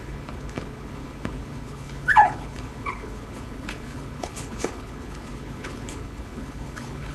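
A 5.5-week-old Shih Tzu puppy gives a short yelp that falls in pitch about two seconds in, then a briefer, fainter yip about a second later. A few light clicks and taps are scattered through the rest.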